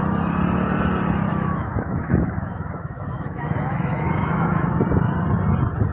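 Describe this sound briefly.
Vehicle engine and road noise while riding along a busy road with traffic around.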